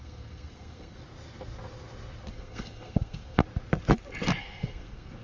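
A low steady rumble, then from about three seconds in a run of sharp knocks and clatters: handling noise as the camera under the car is moved.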